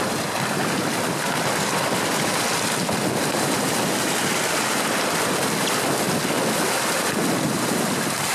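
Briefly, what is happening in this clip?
A team of Inuit sled dogs and their sled splashing through shallow meltwater over lake ice: a steady rush of splashing water, mixed with wind on the microphone.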